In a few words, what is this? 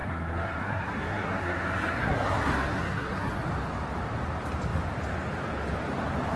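traffic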